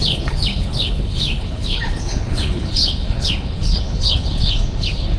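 A small bird chirping over and over: short, high, falling notes about three a second, over a steady low background hum.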